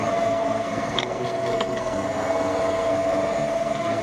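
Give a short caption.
New Holland T4.95 tractor's four-cylinder diesel engine running steadily under load while pulling a two-furrow reversible plough through the soil, with a steady whine over the engine noise.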